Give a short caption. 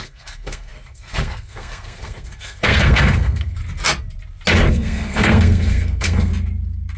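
Wooden pallets and planks knocking and scraping as they are laid across roof beams.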